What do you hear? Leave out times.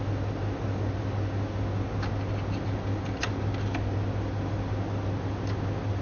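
Steady fan or air-conditioning hum with a low drone. A few faint clicks come from small screws being fitted by hand into the instrument's metal magnet gripper.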